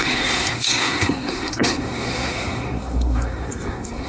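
Two light sharp clicks about a second apart over faint scratchy rustling, as salt and pepper are added to broccoli in a glass bowl.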